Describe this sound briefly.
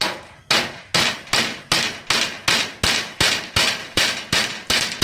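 Small claw hammer driving nails into a wooden frame.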